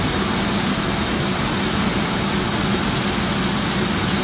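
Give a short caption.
Steady running noise of a multi-unit sheetfed offset printing press and its air supply: an even hiss over a low hum, with no clear rhythm or change.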